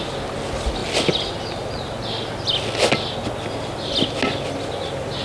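Two sharp knocks about a second apart, the second louder, from soccer balls being batted and stopped by hand, over faint, repeated bird chirps.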